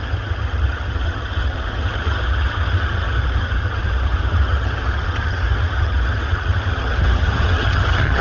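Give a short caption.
Whitewater rapids rushing loudly around a kayak running through them, surging louder several times as the boat drops through the waves, with low buffeting thumps throughout.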